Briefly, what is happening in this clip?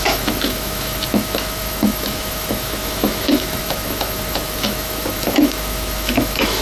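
Yamaha PSR-550 keyboard's panel buttons pressed one after another.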